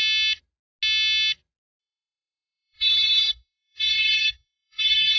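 First Alert smoke and carbon monoxide alarm sounding its smoke alarm in the temporal-three pattern: shrill half-second beeps in sets of three with a pause between sets, the signal for smoke or fire. Two beeps finish one set, and after the pause a full set of three sounds.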